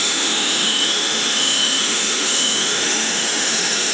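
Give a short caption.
Dremel rotary tool with a cutoff wheel running at high speed, grinding a flat edge onto a typewriter's steel margin rack to cure overbanking, where the margin stop hops over the rack.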